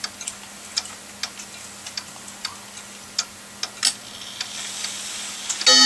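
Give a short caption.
Waltham pendulum clock ticking with light clicks from its movement as its hands are turned.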